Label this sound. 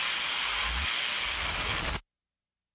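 sound effect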